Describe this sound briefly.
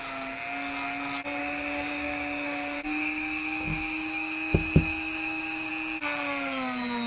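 WEN flex-shaft rotary tool running with a burr bit grinding into dense, dry maple bark: a steady motor whine whose pitch shifts up and down as the bit bites and frees in the wood.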